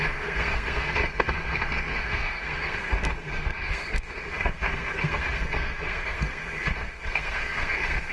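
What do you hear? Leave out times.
Steady rushing noise of a dog sled travelling over packed snow and ice: the runners sliding and scraping, with wind buffeting the microphone and occasional brief knocks from the sled.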